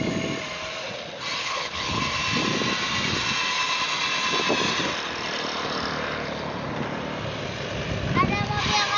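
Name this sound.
RC toy motor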